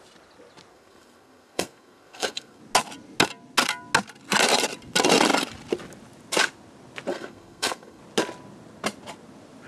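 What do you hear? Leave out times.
Hand digging in stony soil: sharp, irregular knocks and clicks of tools and stones.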